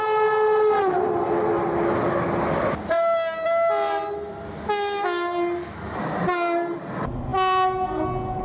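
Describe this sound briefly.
Multi-tone train horns sounded over and over in quick short blasts that step between high and low notes, one dropping in pitch as a train passes.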